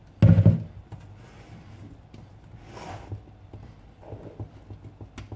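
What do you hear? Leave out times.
A spoon or spatula scraping and knocking against a plastic mixing bowl and a metal springform tin as thick cheesecake filling is scooped in and spread.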